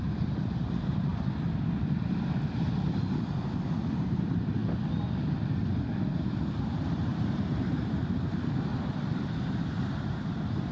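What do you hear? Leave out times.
Small waves washing steadily onto a sandy beach.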